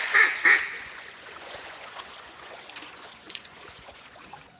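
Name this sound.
duck call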